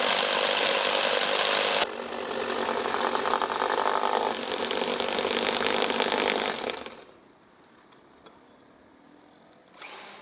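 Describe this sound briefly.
Electric drill with a core bit boring through a wall for an air-conditioner pipe, running loud and steady with a constant whine. A few knocks and clicks come first as the bit is set in the hole.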